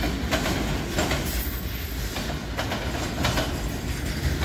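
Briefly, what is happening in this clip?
Freight train of autorack cars passing close by: a steady rumble of steel wheels on rail, with repeated clacks as the wheels cross the rail joints.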